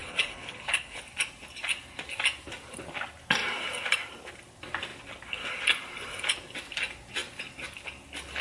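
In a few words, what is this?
chewing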